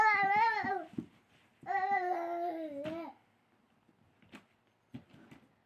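A toddler babbling: two long, high-pitched vowel calls of about a second each, followed near the end by a few faint knocks.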